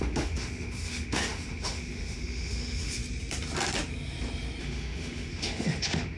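Tarot cards being handled to draw one more card: a scattered series of short card flicks and taps, about eight in all and some in quick pairs, over a faint steady high-pitched hum.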